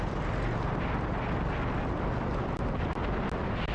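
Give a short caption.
Wind buffeting the microphone and road noise from a moving vehicle.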